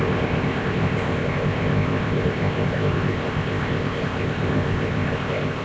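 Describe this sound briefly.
Steady engine-room machinery drone: a constant low hum with a steady mid-pitched tone above it, unchanging throughout.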